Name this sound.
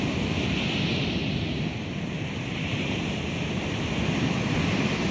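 ocean waves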